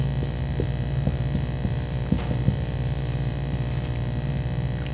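Low, steady electrical hum, with a few faint, short scratches of a marker on a whiteboard.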